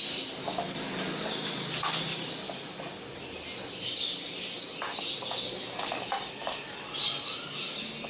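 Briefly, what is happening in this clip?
Scattered sharp clicks and knocks of a small light-up ball toy striking a plastic basket as a kitten bats it, over continuous high chirping.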